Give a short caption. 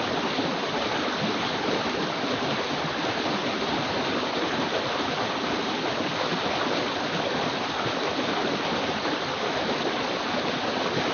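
Fast-flowing mountain stream rushing over rocks, a loud, steady water noise.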